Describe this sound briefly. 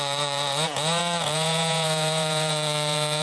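Two-stroke Homelite chainsaw running at high revs while cutting through a log.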